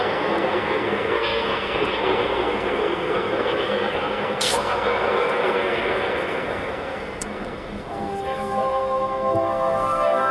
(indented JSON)
{
  "title": "Budapest, Kerepesi út, Hungary - Keleti Railway Station - Interior Acoustics Pt. 02",
  "date": "2013-11-21 22:20:00",
  "description": "A soundwalk inside the Keleti Railway Station highlighting the extraordinary architectural acoustics of this massive structure. This recordings were originally taken while waiting for the Budapest --> Belgrade night connection. Recorded using Zoom H2n field recorder using the Mid-Side microhone formation.",
  "latitude": "47.50",
  "longitude": "19.08",
  "altitude": "109",
  "timezone": "Europe/Budapest"
}